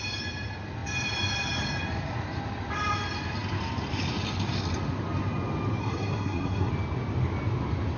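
Low-floor electric tram passing close by, rumbling steadily on the rails. It sounds two warning tones of about a second each near the start, then a shorter third one, with a faint wheel squeal later on.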